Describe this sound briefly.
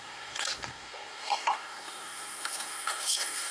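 Hatchet splitting kindling on a wooden chopping block: several sharp, irregularly spaced cracks and knocks of the blade in the wood and the sticks splitting.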